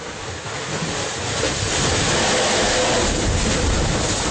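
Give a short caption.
Sea waves surging into a rocky shoreline crevice.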